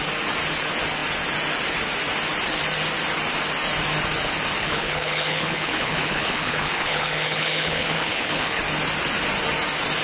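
Electric angle grinder running steadily at full speed, with the end of a thin metal rod held against its spinning abrasive disc to grind it into a soldering-iron tip.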